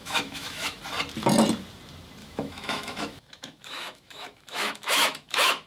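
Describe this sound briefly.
Hand tools working wood: bouts of rapid scraping, rasping strokes with short pauses between them.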